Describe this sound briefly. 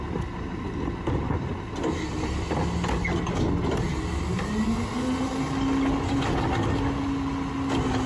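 Rear-loader garbage truck's engine running at idle.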